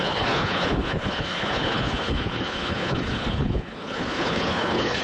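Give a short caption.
Jet airliner engines at taxi power: a Boeing 777's twin engines run steadily with a thin high whine.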